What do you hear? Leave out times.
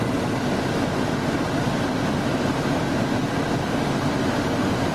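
GM Astra's cabin blower fan running at high speed with the air conditioning switched on, a loud steady rush of air from the dashboard vents over the running engine.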